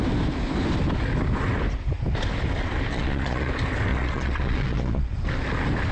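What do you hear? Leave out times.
Full-suspension mountain bike being ridden along a trail, with wind rushing over the camera microphone.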